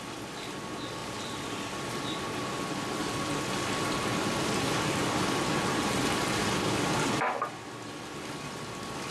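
Steady sizzling hiss from the hot flat-top griddle, growing slowly louder, then dropping abruptly to a quieter hiss about three-quarters of the way through.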